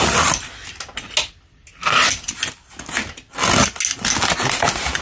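Yellow utility knife blade slicing through packing tape on a small cardboard box, in a few short scraping strokes with pauses between, mixed with the rub of hands and cardboard.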